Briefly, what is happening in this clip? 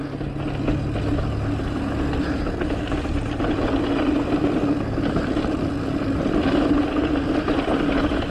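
Mountain bike rolling down a dirt flow trail.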